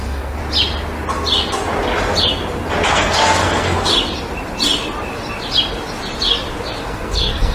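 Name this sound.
bird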